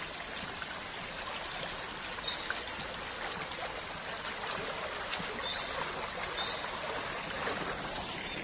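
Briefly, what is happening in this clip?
Floodwater rushing steadily along a shallow, overflowing channel.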